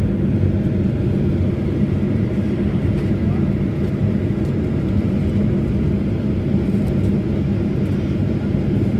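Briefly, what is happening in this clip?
Steady cabin noise of a jet airliner taxiing after landing: engines at low thrust and rolling noise, a constant low rumble.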